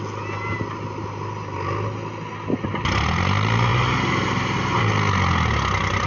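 Tractor diesel engine labouring and revving under load as it hauls a trolley loaded with soil up a dirt slope; the engine pitch climbs sharply about halfway through, eases, and climbs again, with a single sharp click just before the first climb.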